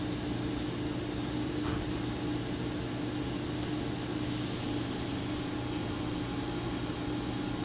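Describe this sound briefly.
Steady mechanical hum with a faint hiss, holding a low drone and a higher fixed tone, with a few faint ticks over it.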